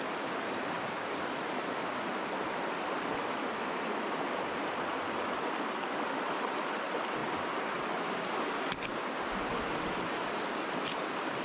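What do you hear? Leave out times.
River water flowing, a steady even rush with no let-up, with a few faint low thumps scattered through it.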